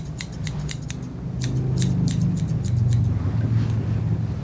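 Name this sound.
scissors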